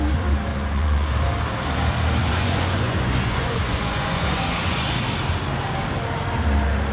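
Cars driving slowly past one after another, with a low engine rumble and tyre noise: a Porsche 911, then a Subaru WRX that passes close and loudest about halfway, then a Bentley Continental GT convertible.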